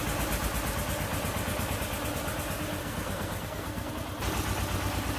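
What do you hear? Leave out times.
Công nông farm truck's single-cylinder diesel engine chugging steadily with a fast, even knock as the sand-laden truck drives along.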